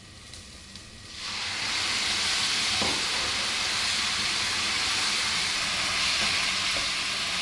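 White wine hitting the rice and vegetables in a hot frying pan: a loud, steady steam hiss and sizzle that starts suddenly about a second in, as the wine boils off over the toasting rice.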